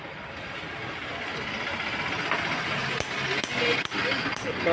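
Hammer striking metal on a dismantled R190 single-cylinder diesel engine: about seven sharp knocks in quick, uneven succession, beginning about halfway through.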